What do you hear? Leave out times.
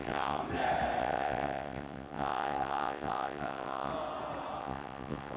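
A large, loud crowd of football supporters chanting in unison to celebrate a league title.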